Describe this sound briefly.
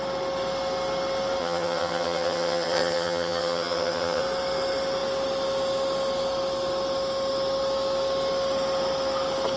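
Neato robot vacuum running on carpet: a steady motor hum with a high whine over the suction hiss, and a few faint ticks along the way.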